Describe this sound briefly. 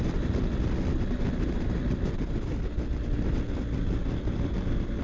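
BMW R1250 GS boxer-twin motorcycle engine running at road speed under the rider, mixed with a steady rush of wind and road noise.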